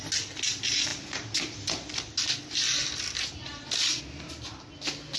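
Irregular sharp taps and clicks of a wooden stick knocking on a brick-paved floor, with a couple of brief scraping hisses around the middle.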